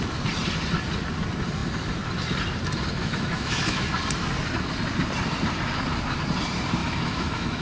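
Steam tank locomotive hauling a train of wooden coaches past at speed: a steady running rumble of the engine and wheels, with hissing steam in the first half and a few sharp clicks near the middle.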